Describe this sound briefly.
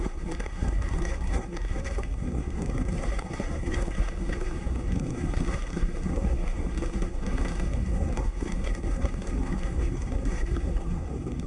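Continuous loud rumble of wind buffeting the microphone together with a dryland mushing rig's wheels rolling fast over a dirt trail, steady throughout.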